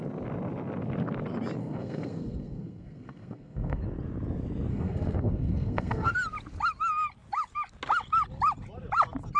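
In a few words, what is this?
dog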